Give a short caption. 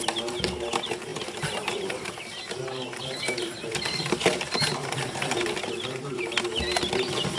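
Coturnix quail chicks peeping over and over with short, high chirps.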